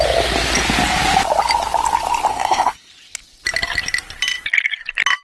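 Sprite poured from a plastic bottle into a tall glass of ice cubes, fizzing, with a tone that rises in pitch as the glass fills. After a short pause, ice cubes clink against the glass as the drink is stirred.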